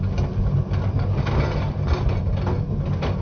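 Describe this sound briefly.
Hydraulic excavator's diesel engine running steadily under load while its Xcentric Ripper XR30, an eccentric-shaft vibrating rock ripper, hammers into the rock face. Irregular sharp cracks and clatter of breaking and falling stone come through on top, in bunches.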